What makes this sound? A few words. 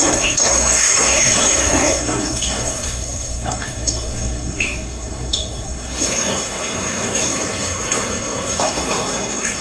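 spatula and pan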